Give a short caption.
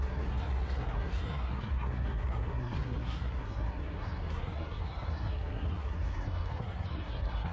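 Steady outdoor rumble with small birds chirping faintly now and then among the trees.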